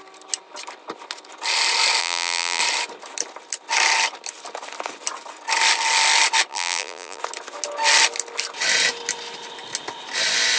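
Bernina sewing machine stitching in several short runs, with a steady whine under each run, and clicks and rustling from the crinkly surgical-wrap fabric being handled between runs.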